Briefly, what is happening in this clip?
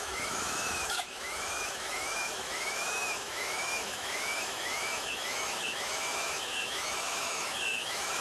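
Milwaukee Magnum Hole Shooter corded drill boring into a wood block.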